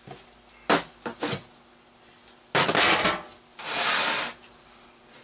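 Dishes and containers knocking and clinking as they are set down and moved on a wooden table, several short knocks then a louder cluster about three seconds in, followed by a brief rustle.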